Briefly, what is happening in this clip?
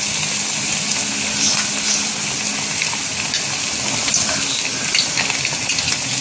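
Flour-coated chicken legs deep-frying in hot oil: a steady sizzle full of small crackles and pops.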